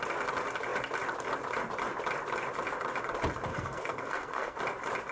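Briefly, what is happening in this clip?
Sustained applause from a crowd: dense, steady clapping with no letup.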